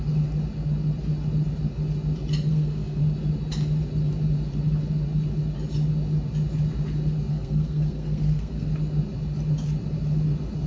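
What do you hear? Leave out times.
A steady low hum under a few faint, scattered clicks and taps as a small paring knife slits open dried vanilla bean pods.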